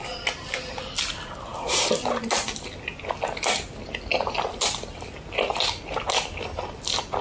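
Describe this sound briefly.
Close-miked eating sounds of a person slurping and chewing black bean sauce noodles: wet smacks and clicks at irregular intervals.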